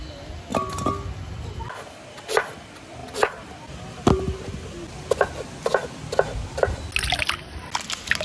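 Cut pieces of breadfruit dropped one at a time into a metal bowl of water, about seven separate plops, followed by brief splashing near the end.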